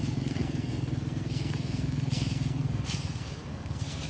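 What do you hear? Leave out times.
A small engine running steadily with a low, even hum, with dry leaves crackling now and then over it.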